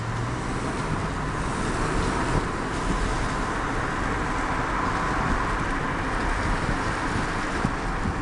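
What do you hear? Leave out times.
Road noise of a moving car heard from inside it.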